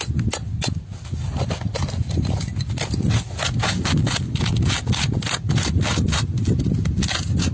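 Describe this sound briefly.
A metal hand tool picking and scraping at packed dirt and stone: a fast run of sharp clicking taps with gritty scraping between them.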